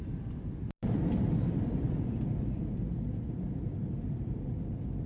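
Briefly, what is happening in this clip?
Steady low rumble of airliner cabin noise from the engines and rushing air.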